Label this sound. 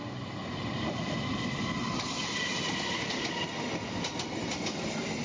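train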